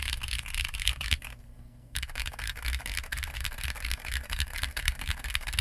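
Rapid typing on a TKC Portico68 mechanical keyboard with Tecsee Eminence linear switches and GJ Nautilus Cherry keycaps: a dense stream of keystrokes that pauses for about half a second near the two-second mark, then picks up again.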